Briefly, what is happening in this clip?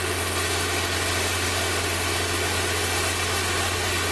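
Mobile crane's engine running steadily at idle.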